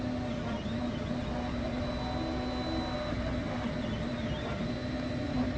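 XYZprinting da Vinci Super 3D printer running a print: a steady machine hum with whining motor tones that shift in pitch now and then as the print head moves.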